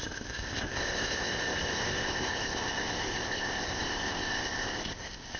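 An egg frying under the lid of a small stone-coated pot: a steady, muffled sizzling hiss. There is a short knock about a second in and a sharp clink near the end.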